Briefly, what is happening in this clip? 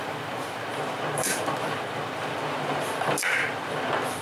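A chef's knife cutting vegetables on a wooden cutting board, making a few separate sharp knocks.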